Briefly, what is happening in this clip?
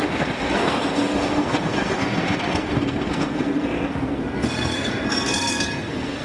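Vintage tramcars rolling past close by on street rails, the wheels rumbling and clattering over the track.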